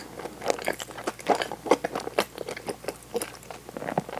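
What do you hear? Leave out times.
Close-miked biting and chewing of butter-fried daifuku mochi, with irregular crunches from the browned crust.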